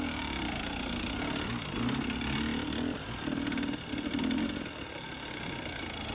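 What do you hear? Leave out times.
Dirt bike engine running throughout, revving up in repeated bursts as the throttle is opened and shut, with quieter stretches between, as in slow technical trail riding.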